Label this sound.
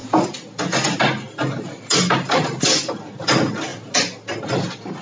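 workbench handling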